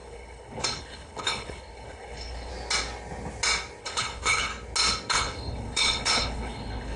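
Metal spoon clinking and scraping against a ceramic plate as chopped banana is pushed off it into a pan. A string of sharp clinks, a few in the first half and coming faster in the second half.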